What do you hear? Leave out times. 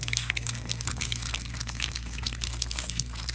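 Four-week-old French bulldog puppies lapping and smacking at wet weaning mush in a stainless-steel feeding dish: a dense, continuous patter of small wet clicks over a steady low hum.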